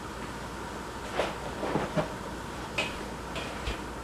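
A handful of soft knocks and rustles from handling, as a black padded fabric gig bag is picked up and lifted, over quiet room tone.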